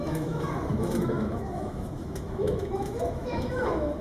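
Background chatter of several people's voices, children among them, with a few light clicks.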